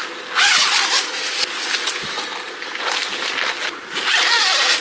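Tent door zipper being pulled in four short rasping strokes, the loudest about four seconds in.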